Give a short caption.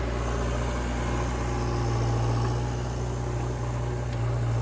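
Diesel engines of a JCB 3DX backhoe loader and a Sonalika tractor running steadily.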